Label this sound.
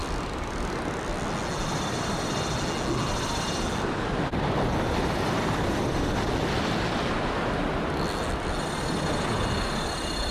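ocean waves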